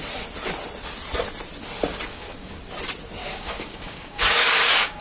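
Hands kneading and pressing a ball of dough on a floured wooden board: faint soft rubbing, then two louder rubbing sounds of about half a second each near the end as the hands slide over the board.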